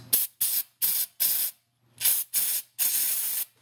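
Aerosol can of brake cleaner spraying in about eight short bursts, the last one longer, hosing down an ABS wheel-speed sensor at the axle hub to loosen the crud around it.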